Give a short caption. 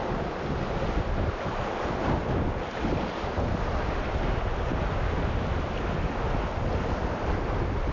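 Green River water rushing and churning steadily around a drift boat, with wind buffeting the microphone.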